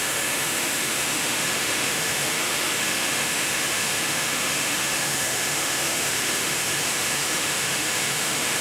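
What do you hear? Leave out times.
Dremel rotary tool spinning a small cutter as it routes MDF under CNC control: a steady high whine over a low machine hum, with no change in speed.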